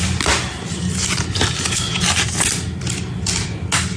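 Baseball trading cards being slid into plastic penny sleeves and rigid top loaders: a string of irregular light clicks and taps, the sharpest about half a second in and again about two and a half seconds in.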